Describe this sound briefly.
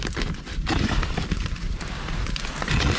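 Wood fire crackling under a cast iron pan, with irregular pops and clicks throughout, while pieces of fat begin to sizzle in the hot pan.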